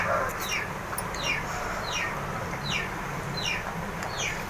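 A bird chirping: short high chirps, each sliding down in pitch, repeated about twice a second.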